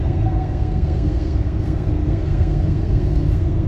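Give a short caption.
Dubai Metro train running between stations, heard from inside the carriage: a steady, deep rumble of wheels and running gear, with a few faint clicks.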